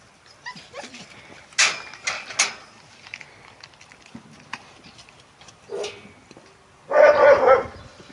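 A German Shepherd puppy gives one short bark near the end, with a briefer, lower yelp about a second before it. Earlier there are a few sharp clicks.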